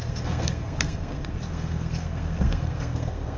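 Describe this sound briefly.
Plastic 3x3 Rubik's cube being turned by hand: faint, scattered clicks and rattles as the layers rotate.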